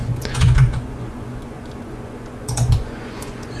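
A few faint computer keyboard key presses and mouse clicks, in two short clusters separated by a quiet stretch.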